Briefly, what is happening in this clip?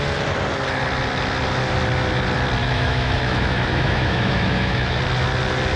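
Paramotor engine and propeller running in flight, a loud steady drone whose pitch shifts several times as the power changes.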